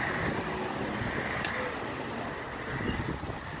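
Steady outdoor background noise, a low rumble with hiss, like wind on the microphone or distant traffic, with a single sharp click about one and a half seconds in.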